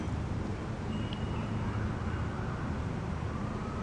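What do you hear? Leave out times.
Steady low rumble of street traffic.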